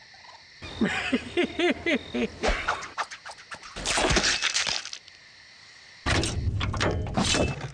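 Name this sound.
laughter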